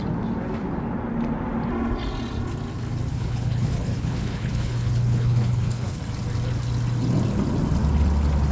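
A fishing boat's motor running with a steady low hum. Its pitch steps down about one and a half seconds in and again about seven and a half seconds in, as the motor's speed changes.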